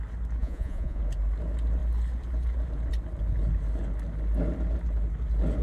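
Steady deep rumble with a man chewing seafood over it: faint wet clicks of chewing, and a couple of short closed-mouth hums near the end.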